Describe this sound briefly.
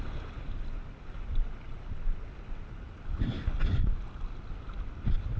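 Small sea waves washing in and splashing among shore rocks, rising and falling in surges, with a few sharp knocks.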